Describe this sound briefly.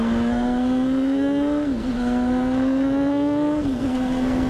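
Kawasaki ZX-10R's inline-four engine accelerating hard.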